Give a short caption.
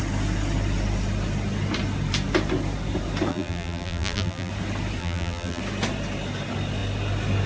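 Steady low mechanical hum of machinery running aboard a motor yacht, swelling and easing slightly in loudness, with a few light knocks.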